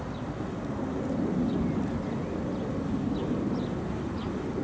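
Steady low outdoor rumble of background noise with no distinct event, like distant traffic or wind on the microphone.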